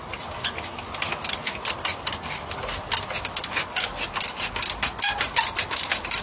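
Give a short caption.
Hose clamp on a coolant hose at the water pump being tightened with a screwdriver.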